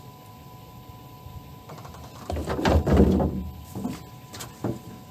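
Rough scraping and knocking on a wooden boat as a pole is worked among rustling branches: one loud scrape about two and a half seconds in, then a few sharp knocks.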